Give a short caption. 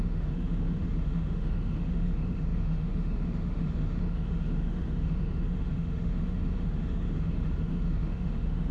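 Steady low rumble of a vehicle driving along a road, engine and tyre noise together.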